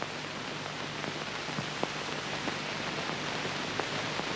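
Steady hiss of an old film soundtrack, slowly growing louder, with a faint low hum and scattered faint clicks and crackles.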